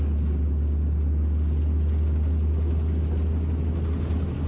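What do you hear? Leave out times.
Interior sound of a Bredamenarinibus M240 LS city bus under way.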